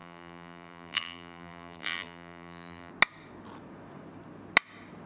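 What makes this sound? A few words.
kitchenware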